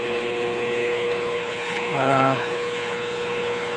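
Yamato AC arc welder left switched on between cuts, giving a steady electrical hum with its cooling blower running continuously to cool the machine down.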